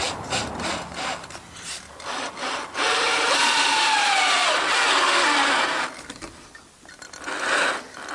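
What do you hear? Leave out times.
Cordless drill-driver driving a screw through a casement-stay pin plate into the timber frame.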